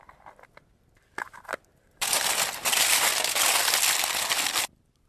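Aluminium foil crinkling loudly for about three seconds as a foil packet of salmon is folded and pressed closed, then stopping abruptly. Before it, a few faint light taps and rustles.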